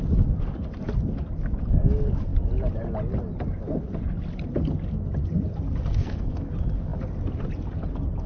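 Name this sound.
wind and water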